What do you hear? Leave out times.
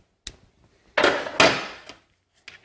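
Sparse small clicks and rubbing as the ignition coil's two mounting bolts are threaded in by gloved hands.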